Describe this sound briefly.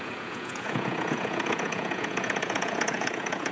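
Tractor-driven screw cone log splitter: the engine runs steadily while the threaded cone spins and bores into a log round, the noise swelling in two longer stretches as the cone bites under load. A few sharp cracks stand out along the way.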